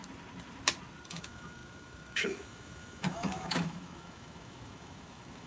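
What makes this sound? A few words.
clicks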